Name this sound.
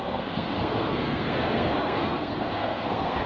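turboprop aircraft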